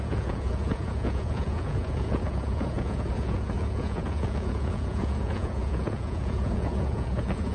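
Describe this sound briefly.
Front engine and propeller of a Rutan Defiant twin light aircraft starting.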